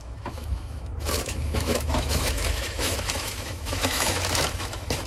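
Paper wrapping crinkling and rustling as a potted cactus is unwrapped by hand, picking up about a second in and going on in quick, irregular crackles.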